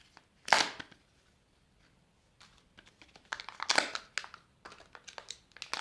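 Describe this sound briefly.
Chocolate and candy wrappers being crinkled and torn open by hand: irregular bursts of crackling with sharp rips.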